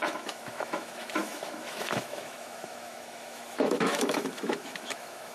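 Metal food cans clinking and knocking as they are set into a metal ammo-box pannier and picked from a crate: scattered clinks, with a louder cluster of knocks about three and a half seconds in.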